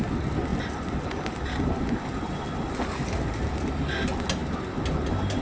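A spatula scraping and tapping a few times against a nonstick frying pan as it works under the edge of a cooking rice-flour pancake, over a steady low rumble from the gas burner.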